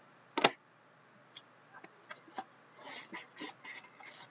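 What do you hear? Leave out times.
Handling of a cardboard trading-card box and a hard plastic card case: scattered clicks, taps and short rustles as the box is opened and the cased card is slid out.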